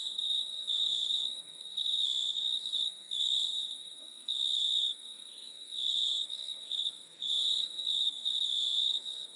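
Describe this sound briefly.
Crickets chirping.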